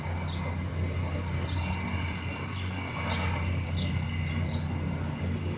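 Steady low rumble of outdoor city ambience, like distant traffic, with about half a dozen short high bird chirps scattered through it.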